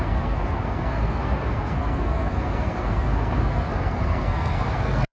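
Steady street traffic noise, a low rumble with no distinct engine note, which cuts off abruptly near the end.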